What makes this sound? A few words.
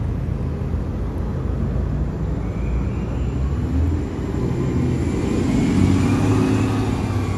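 bus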